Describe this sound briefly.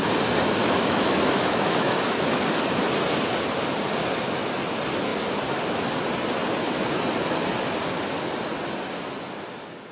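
Sea surf washing and foaming over rocks.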